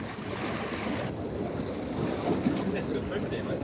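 Steady wash of sea and wind around a small boat on open water, with a faint voice underneath; the hiss thins out in its upper range about a second in.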